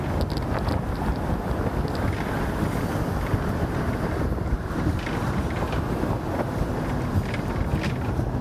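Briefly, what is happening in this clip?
Hong Kong tram running, a steady low rumble with occasional clicks and knocks, and wind buffeting the microphone.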